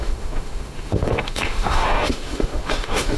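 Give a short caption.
Close-miked eating sounds: chewing and swallowing soft cream cake taken off a metal spoon, with many short wet clicks and smacks of the mouth.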